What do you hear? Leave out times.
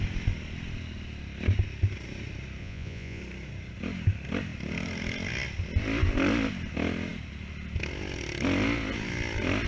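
Dirt bike engine revving up and down as it is ridden hard through an enduro trail, with scattered knocks and clatter from rough ground.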